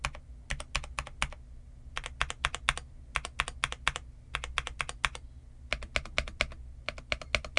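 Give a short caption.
Typing on a Zuoya GMK81 mechanical keyboard with Gateron Milky Yellow Pro linear switches and PBT dye-sub keycaps.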